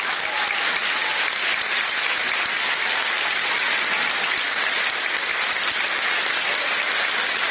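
Audience applauding steadily: a dense, even wash of many hands clapping.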